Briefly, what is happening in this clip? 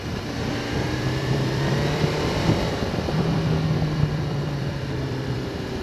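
Motorcycle engine running on the move.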